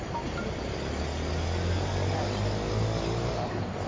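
A low, steady engine hum, like a motor vehicle running nearby, swelling about a second in and holding.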